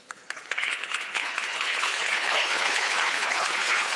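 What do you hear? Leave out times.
Audience applauding.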